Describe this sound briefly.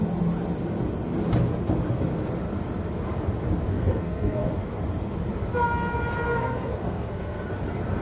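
Train travelling, heard from inside a carriage: a steady rolling rumble.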